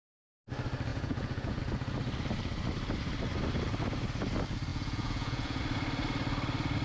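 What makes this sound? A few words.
motorcycle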